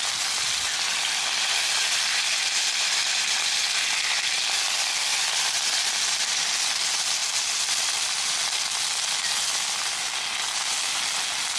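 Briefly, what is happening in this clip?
Beef steak sizzling in oil in a nonstick frying pan on a portable gas stove, a steady frying hiss.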